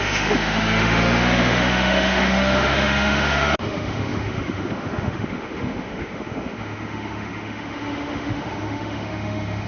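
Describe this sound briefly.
Force Balwan 500 tractor's diesel engine running as it hauls a loaded coconut trailer, its pitch creeping up slowly.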